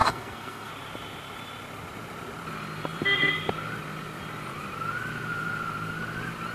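Motorcycle engine running at low road speed amid traffic, with two sharp knocks right at the start and a short vehicle horn honk about three seconds in.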